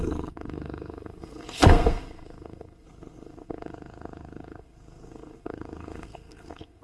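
A cat purring, loudest at the start and then fainter in short stretches. About two seconds in comes a single sharp, loud thump.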